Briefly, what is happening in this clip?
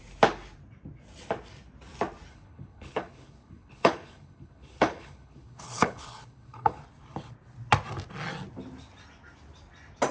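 Kitchen knife slicing apples on a wooden cutting board.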